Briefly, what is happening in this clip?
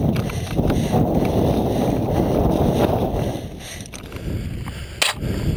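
Wind buffeting the microphone of a camera riding a mountain bike, mixed with tyres rolling and bumping over dirt and slickrock.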